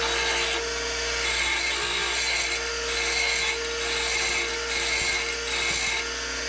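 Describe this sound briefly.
Craftsman 6-inch bench grinder running with a steady hum while the cut end of a short threaded rod is touched to the wheel again and again, each touch a short burst of grinding hiss. The sharp cut ends of the rod are being ground down so a nut will start on the threads.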